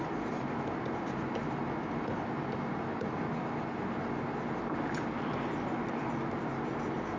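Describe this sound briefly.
Steady low hum and hiss of room and recording noise, with faint scattered clicks of a stylus tapping on a tablet screen during handwriting.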